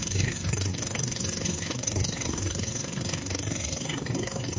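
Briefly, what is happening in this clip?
Outrigger boat's engine running steadily, a low pulsing hum.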